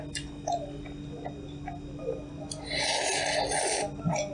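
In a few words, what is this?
noodle slurping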